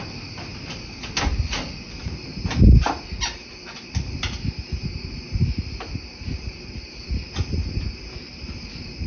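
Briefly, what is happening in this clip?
Metal clicks, rattles and taps from a stainless steel burner knob panel being fitted by hand onto a Samsung gas range's valve stems.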